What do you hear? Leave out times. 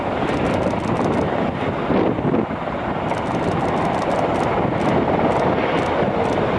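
Sikorsky S-92 helicopter hovering and air-taxiing low: a steady rush of main-rotor and twin-turbine noise, with wind buffeting the microphone.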